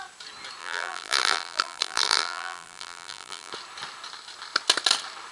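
Paintball markers firing, loud sharp pops: two quick pairs in the first half, a burst of three about five seconds in and a single shot near the end, with fainter pops between.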